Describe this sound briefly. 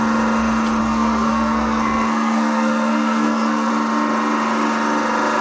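Hydraulic press motor and pump running with a steady hum under load while the ram slowly compresses a soccer ball.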